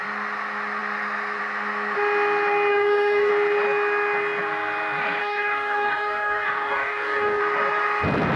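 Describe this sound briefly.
Kress router spindle on a homemade CNC machine running with a steady high whine as its bit engraves plexiglass, while the stepper motors whine in shifting pitches as the axes move.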